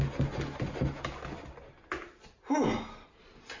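A whisk stirring waffle batter in a bowl: quick scraping and tapping strokes for about the first second and a half, then a couple of short knocks and a brief voice sound near the three-second mark.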